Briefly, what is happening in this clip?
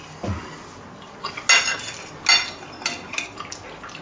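Metal cutlery clinking on a plate during eating.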